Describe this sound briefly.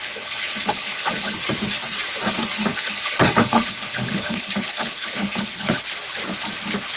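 Light, irregular clicks and small knocks over a steady hiss, close to the movement of an old ATO-type electric pendulum clock.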